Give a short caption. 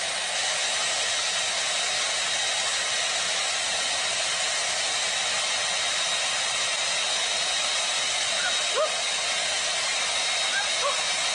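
Handheld hair dryer running steadily: an even rush of blown air with a thin high whine over it.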